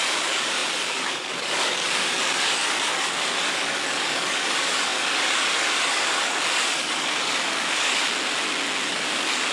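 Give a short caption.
General Electric J79 turbojet running with its afterburner lit.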